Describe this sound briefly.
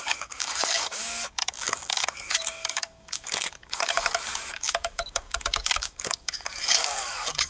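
Vintage film camera mechanisms worked by hand: many sharp shutter and lever clicks at irregular spacing.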